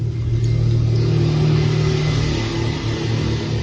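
Low, steady rumble of a motor vehicle engine running nearby, a little louder in the middle and easing off near the end.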